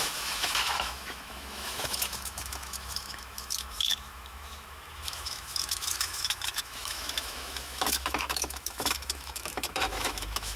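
Car keys jangling on their ring, with small clicks and scrapes as a hand handles them. There is a cluster of clicks about eight seconds in and another near the end as the key is brought to the ignition.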